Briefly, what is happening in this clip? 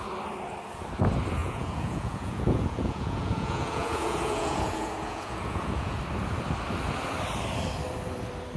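Road traffic passing, with wind buffeting the phone's microphone.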